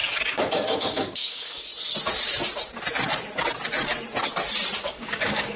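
Plastic felt-tip markers clattering against one another and the plastic tub as a hand rummages through them: a dense run of small clicks and knocks.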